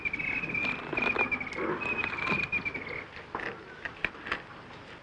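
Elephants tearing bark off acacia trunks with their tusks: repeated sharp cracks, snaps and crunches of splitting bark and wood. An insect trills steadily at a high pitch until a little past halfway, then stops.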